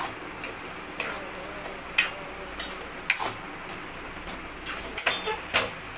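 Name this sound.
spoon in pan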